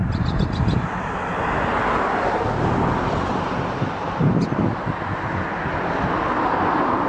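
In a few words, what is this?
background noise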